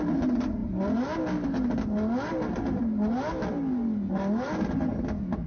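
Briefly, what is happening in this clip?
Lamborghini supercar engine revved repeatedly while standing still, with about five quick blips of the throttle that rise and fall in pitch.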